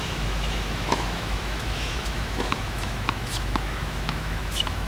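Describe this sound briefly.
Scattered sharp pops of tennis balls struck by rackets and bouncing on a hard court, at irregular intervals, over a low steady background hum.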